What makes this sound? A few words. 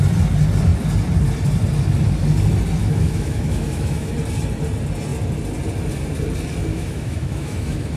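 tractor engine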